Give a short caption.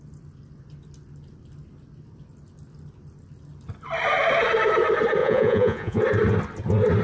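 A paint horse whinnying loudly.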